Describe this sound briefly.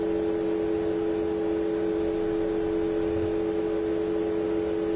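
Steady electrical hum of two close-pitched tones over faint hiss, unchanging, with no other sound.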